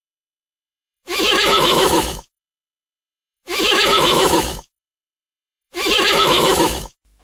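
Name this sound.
horse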